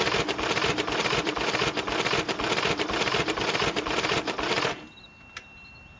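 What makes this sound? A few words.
engine starter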